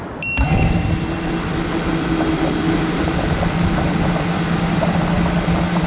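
Drone propellers humming steadily at an even pitch, cutting in abruptly with a short high beep about half a second in.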